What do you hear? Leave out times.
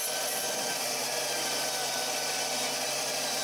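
A sliding-table saw running steadily and crosscutting hardwood strips into short blocks. Several brief louder passes come through as the blade goes through the wood.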